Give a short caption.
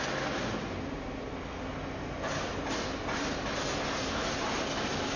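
Steady machine-room noise of PSA nitrogen generator units and their 55 kW Kaeser air compressors running at 8 bar.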